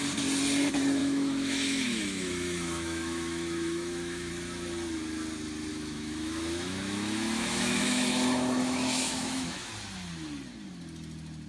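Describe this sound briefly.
Ford Mustang's engine revving hard as the car spins donuts on grass, its rear wheels spinning.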